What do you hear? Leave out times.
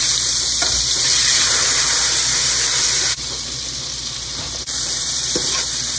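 A skin-on fish fillet and chopped vegetables frying in oil in a nonstick frying pan.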